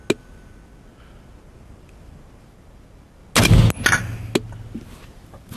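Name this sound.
rifle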